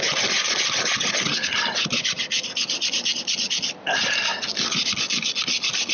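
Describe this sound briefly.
Hand-held steel wire brush scrubbed in rapid back-and-forth strokes over a metal roof seam, scoring old silicone sealant so that new sealant will adhere.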